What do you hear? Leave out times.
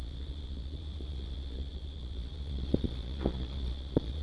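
Kittens eating wet cat food from a plastic bowl.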